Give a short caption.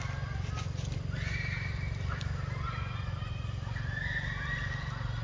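Macaques giving repeated high-pitched squealing calls, several in a row with slight rises and falls in pitch, over a steady low rumble.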